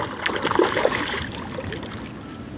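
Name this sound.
fish splashing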